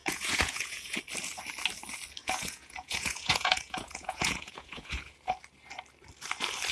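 Plastic packaging crinkling and rustling as it is handled, with a few sharper knocks as the charger inside is moved.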